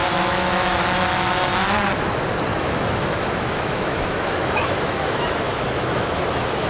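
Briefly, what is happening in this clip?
A quadcopter drone hovering, its propellers giving a steady whine of several pitched tones.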